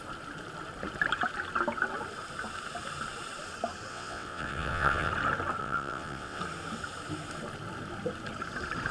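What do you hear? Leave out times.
Underwater sound picked up through a GoPro camera housing.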